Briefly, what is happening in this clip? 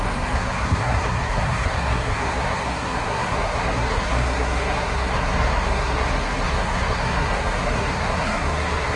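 Heavy diesel engine of a mobile crane running steadily.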